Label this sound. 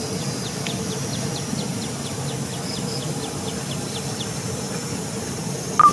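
whistling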